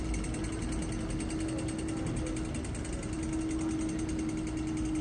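Street ambience with a rapid, even mechanical ticking or rattling that starts abruptly, over a steady hum and traffic noise.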